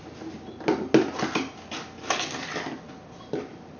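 Clear plastic sugar container being handled and tipped to pour cane sugar into a mixing bowl: a few short plastic clatters and rustles.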